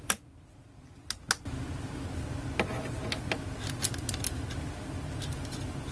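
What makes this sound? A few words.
rifle parts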